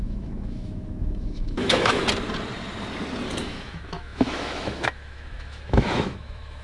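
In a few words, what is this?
car engine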